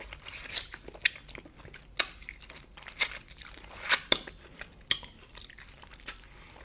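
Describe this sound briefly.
Close-miked biting and chewing of short pieces of corn on the cob, with sharp crunches scattered throughout and a few wet mouth noises.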